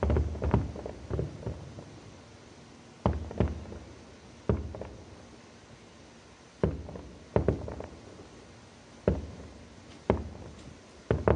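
Distant aerial firework shells bursting: more than a dozen deep booms at irregular intervals, each trailing off over about a second, with a cluster of quick bursts near the start and another near the end.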